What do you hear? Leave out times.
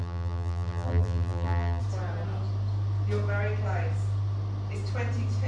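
Several people chatting quietly at a table over a steady low hum.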